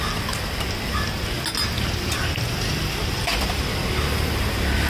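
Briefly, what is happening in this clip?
Roadside street ambience: a steady rumble of passing traffic, broken by scattered sharp clinks of metal utensils, with voices in the background.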